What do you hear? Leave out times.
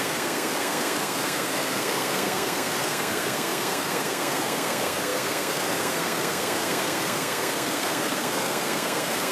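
Whitewater river rapids rushing in a steady, unbroken wash of noise.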